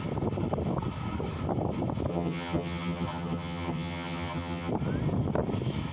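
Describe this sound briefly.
Jet engines of an Airbus A320-family airliner running steadily as it rolls along the ground: a continuous deep rumble with a hiss above it.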